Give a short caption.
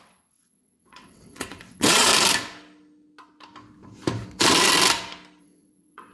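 Impact wrench (Earthquake XT) hammering lug nuts snug on a car wheel: two quick blips of the trigger.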